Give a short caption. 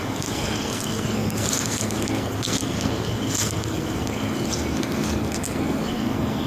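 Outdoor garden ambience: small birds chirping and twittering.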